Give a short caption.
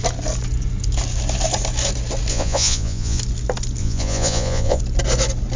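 Irregular crackles, ticks and light knocks from the open reaction chamber of a Central Boiler E-Classic outdoor wood furnace, where glowing coals sit with water standing in the chamber, over a steady low hum.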